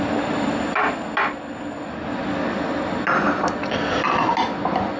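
Wort boiling steadily in a stainless steel pot on a gas stove, with two sharp clinks about a second in and a quick run of clinks and knocks of kitchenware from about three to nearly five seconds in.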